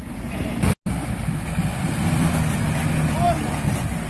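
4x4 engines revving hard under load with wheels spinning in mud and slush, as one off-roader pulls a stuck SUV out on a tow strap. The sound drops out for an instant about a second in.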